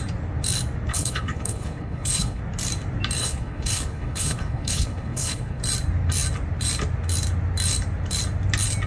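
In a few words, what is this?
ratchet wrench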